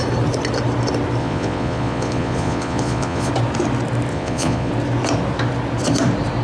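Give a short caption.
Small metal clicks and taps as a steel selector handle is fitted and fastened onto a Husky locking hub's dial: about ten sharp clicks, spread irregularly, some in quick pairs, over a faint steady hum.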